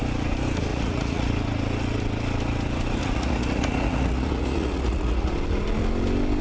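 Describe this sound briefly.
Mondial RX3i Evo's 250 cc single-cylinder engine running under way on a dirt road, with road and wind noise.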